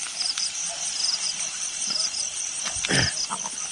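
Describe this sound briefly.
Night insects chirping in a steady, fast-pulsing high trill over the faint hiss and sizzle of hotdogs grilling on charcoal.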